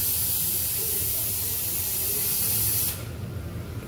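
Steady hiss of compressed air over a low hum, cutting off suddenly about three seconds in.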